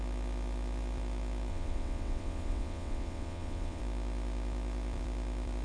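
Steady low electrical hum, a mains-type buzz with evenly spaced overtones, with faint ticks through it and a short click near the end.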